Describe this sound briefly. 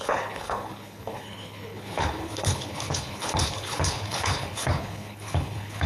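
Chef's knife dicing an onion on a plastic cutting board.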